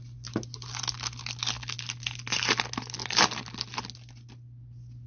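Foil wrapper of a Topps Chrome UFC trading-card pack being torn open and crinkled by hand: a run of crackling rips starting about half a second in, loudest near the end, stopping a little after four seconds.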